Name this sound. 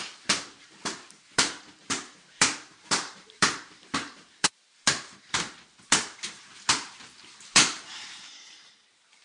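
punching bag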